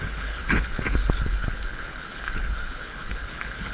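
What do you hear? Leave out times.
Sea wind buffeting the microphone in a low rumble over the wash of waves breaking on rocks, with a few light knocks.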